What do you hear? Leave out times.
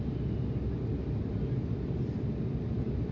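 Steady low cabin noise of an airliner on its approach, with the jet engines and rushing air heard from a window seat over the wing.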